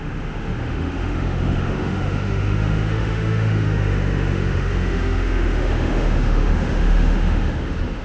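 A car driving past at low speed: its engine rumble grows louder over several seconds, is loudest about three quarters of the way through, then fades away.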